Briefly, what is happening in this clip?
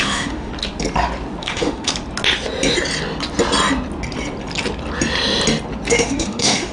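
Metal forks clinking and scraping against plates as people eat noodles, a string of irregular short clicks and scrapes.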